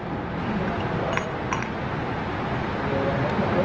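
Two light metallic clinks about one and a half seconds in, from the parts of a Karcher K2 pressure washer's pump (housing and swash plate) being handled and fitted back together, over a steady background hum.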